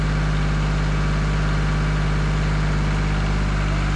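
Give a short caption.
Compact tractor engine running at a steady, unchanging speed while its front loader works.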